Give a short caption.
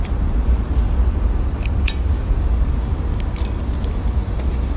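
A few light clicks and clinks of grooming tools being handled in a plastic tray.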